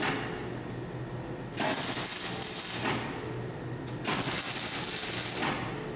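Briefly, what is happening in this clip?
Electric arc welding steel rebar to a stainless threaded rod.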